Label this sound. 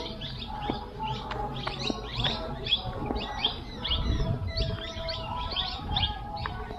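bird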